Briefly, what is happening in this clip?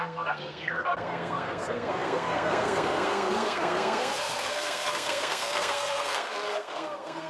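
Drift cars sliding sideways under power: engines revving hard with rising and falling pitch, over the squeal of spinning, smoking tyres.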